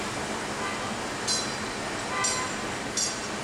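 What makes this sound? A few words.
streetcar wheels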